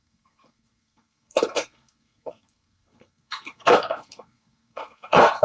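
A dog barking in short, separate barks, starting about one and a half seconds in and recurring several times.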